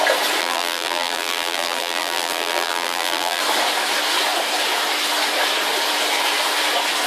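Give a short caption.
Aquarium water rushing steadily from the filter return and air bubbles.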